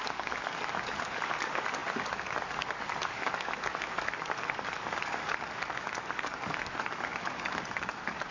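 Large audience applauding: a dense, steady patter of many hands clapping that eases off near the end.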